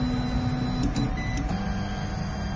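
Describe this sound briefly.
Homemade Arduino-based 3D printer running, a steady motor whine and hum.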